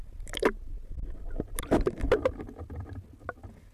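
Water sloshing and splashing around a camera held at the sea surface, with a steady low rumble and several sharp splashes in the first half. It turns quieter and muffled as the camera goes under near the end.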